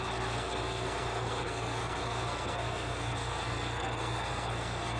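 Diesel railcar's engine idling steadily with a low hum while the train stands at the platform.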